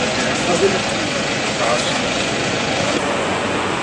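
Steady outdoor background noise, a hiss of street sound, with faint indistinct voices.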